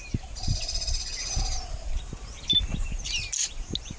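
Wild birds calling: short chirps and a fast high trill about half a second in, over a low steady rumble and scattered faint clicks, with one short sharp noise about three and a half seconds in.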